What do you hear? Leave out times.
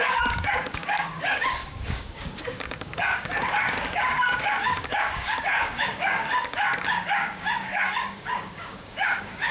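Rough collies barking and yipping in quick runs of short calls.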